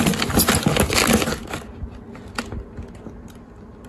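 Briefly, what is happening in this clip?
Plastic packaging crinkling as frozen japchae dumplings are handled.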